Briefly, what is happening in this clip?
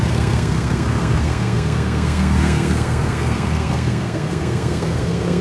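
Steady low rumble of motor-vehicle engines from street traffic, running without a break.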